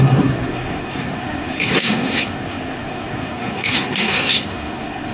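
Small kitchen knife chopping a lemon on a ceramic tile floor: a handful of faint, irregular clicks as the blade cuts through and taps the tile, the sharpest about halfway through and a few more close together near the end.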